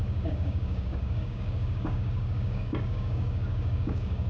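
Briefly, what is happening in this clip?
Kittens purring: a steady, low, fast-pulsing rumble.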